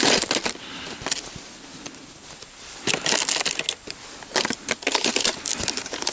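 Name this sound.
plastic bag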